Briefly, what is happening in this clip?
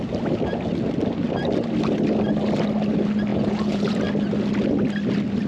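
Fishing kayak under way on a lake.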